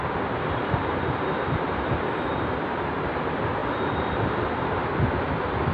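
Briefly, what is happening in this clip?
Steady rushing background noise with no voice.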